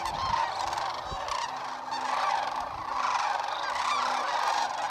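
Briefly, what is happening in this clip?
Dense, continuous chorus of rolling, rattling calls from a large flock of sandhill cranes.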